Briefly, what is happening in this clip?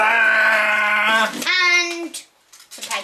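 Voices only: one long held sung note.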